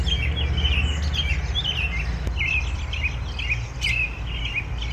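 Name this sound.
birds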